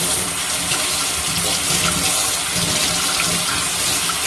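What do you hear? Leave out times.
Kitchen faucet running steadily into a stainless steel sink while a piece of cotton fabric is rinsed and worked by hand under the stream.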